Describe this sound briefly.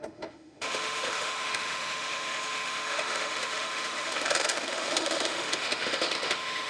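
Bench drill press running, its bit boring into a wooden golok sheath piece to enlarge a hole. A few light clicks come first.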